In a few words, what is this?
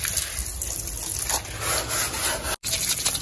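rubbing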